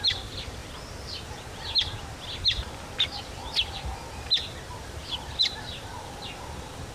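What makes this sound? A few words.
weaver bird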